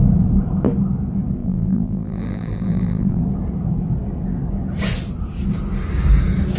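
A heavy thunderstorm: steady low rumble of rain and wind against the window. A single sharp click about half a second in, and two short hissing bursts near the end.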